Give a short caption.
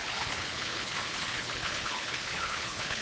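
Steady hiss of water falling and splashing onto a hard surface, with a dense patter of drops.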